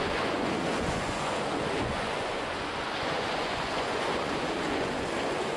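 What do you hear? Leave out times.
Whitewater river rapids rushing, a steady loud noise of moving water with no let-up.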